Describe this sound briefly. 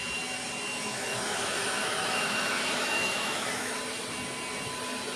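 DeWalt 20V brushless cordless leaf blower running, a steady rush of air with a motor whine, blowing sawdust off a sawmill's rails and bed.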